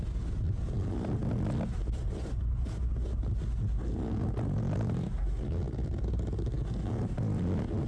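Hand fart noises: air forced out between cupped hands in a run of loud, low, buzzing blasts with a few brief breaks.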